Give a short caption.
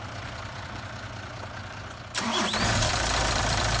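Mitsubishi Fuso Fighter's 6D17 six-cylinder diesel engine running.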